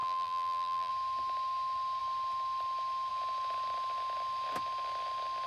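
NOAA Weather Radio warning alert tone, the steady single-pitch 1050 Hz attention signal, sounding through a Midland handheld weather radio's speaker over a hiss of radio static. It signals a severe thunderstorm warning.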